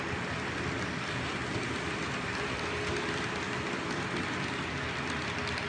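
Model train running past: the locomotives' electric motors and metal wheels on the rails give a steady whirring noise with a faint hum, and light clicking comes in near the end as the freight cars follow.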